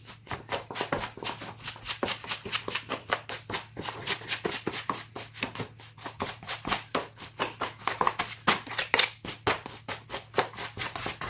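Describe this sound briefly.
Rapid, dense scraping and rustling of plastic dough scrapers against a plastic dough box as flour and water are worked into a stiff biga pre-dough, sped up as a time-lapse. A faint steady low hum runs underneath.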